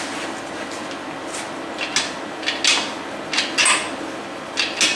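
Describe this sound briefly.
Metal clanks and clinks of steel tools and parts against a bare cast-iron diesel engine block on an engine stand.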